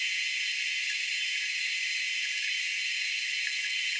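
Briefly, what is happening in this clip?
Aerosol can of undercoating spraying in a steady hiss.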